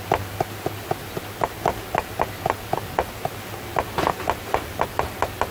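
Light taps and clicks of a box of ground coffee being shaken and knocked against the rim of a coffee maker's paper filter holder to tip the grounds out. The taps are scattered at first, then come quicker and more evenly, about three or four a second, in the second half.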